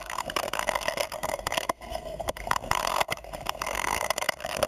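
Wind buffeting the microphone of a handlebar-mounted camera on a moving road bike, with frequent sharp rattles and knocks as the bike and mount are shaken by the road.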